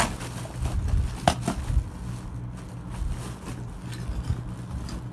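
Thin plastic bag rustling and crinkling as Lego pieces are handled inside it, with two sharp clicks of hard plastic, about half a second and nearly one and a half seconds in, then quieter rustling.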